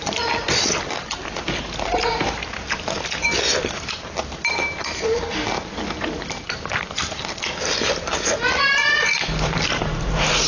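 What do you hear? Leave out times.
Close-miked eating sounds: chewing, lip smacks and small wet clicks of someone eating rice, fried fish and a corn fritter by hand.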